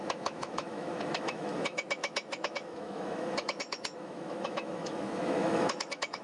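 Blacksmith's hand hammer striking a red-hot forged axe head on a steel anvil, in quick runs of ringing blows with short pauses between them.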